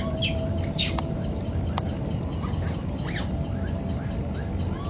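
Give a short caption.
Baby macaque giving short, high-pitched squeaky calls in clusters, over a steady low rumble of microphone wind noise.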